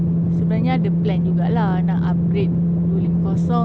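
KTM 250 Duke's single-cylinder engine running at a steady high-speed drone while cruising at about 156 km/h, with wind rushing over the rider.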